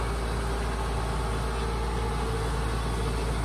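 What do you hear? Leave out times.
Kubota rice combine harvester's diesel engine running at a steady pitch as the tracked machine creeps down a steep bank onto a concrete lane.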